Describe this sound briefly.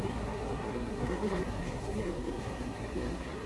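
Taiwan Railways EMU800 electric multiple unit heard from inside the passenger car while running at speed: a steady rumble of wheels on rail, with a few sharp clicks now and then.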